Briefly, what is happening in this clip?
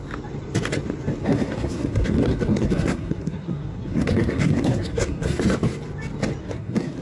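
A kitchen knife slitting and scraping open a shipping parcel, with irregular crinkling, tearing and tapping of the packaging as it is worked open.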